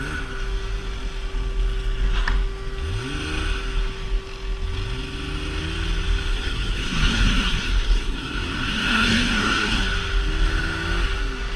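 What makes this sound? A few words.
snowmobile engine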